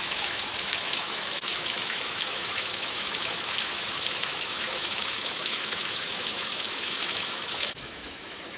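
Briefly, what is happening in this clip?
Water spraying from a leaking pipe under a wooden bathhouse, spattering steadily onto rocks and debris.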